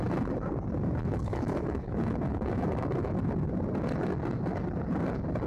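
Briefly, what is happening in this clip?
Strong wind buffeting the microphone: a loud, steady, low rumble.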